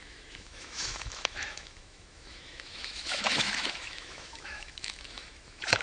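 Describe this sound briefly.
A large hooked pike thrashing at the surface at the bank, sending up several separate splashes.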